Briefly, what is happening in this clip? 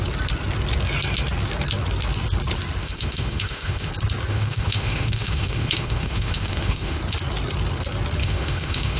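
Wood fire crackling: irregular sharp pops and snaps over a low, steady rumble.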